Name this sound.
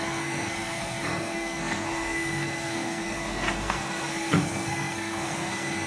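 vacuum cleaner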